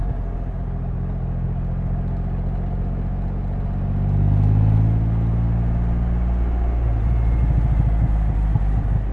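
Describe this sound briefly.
Triumph Rocket 3's 2.5-litre inline three-cylinder engine and exhaust running under way on the road.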